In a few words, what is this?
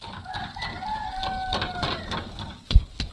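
rooster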